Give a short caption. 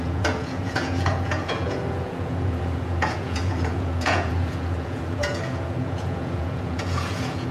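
A slotted metal spatula scraping, scooping and tapping against a stainless steel pan as it stir-fries minced meat, in irregular clinks and scrapes.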